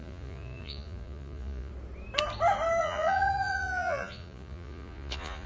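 A rooster crowing once, starting about two and a half seconds in and lasting about two seconds, ending in a long held note.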